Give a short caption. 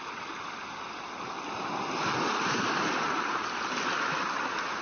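Ocean waves breaking on a beach.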